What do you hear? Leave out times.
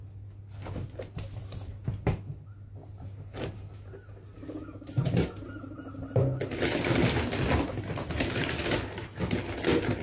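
Guinea pigs moving about their cage.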